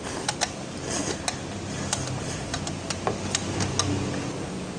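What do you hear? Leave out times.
Eating noises: wooden chopsticks clicking and scraping on a metal tray of fried noodles, with chewing.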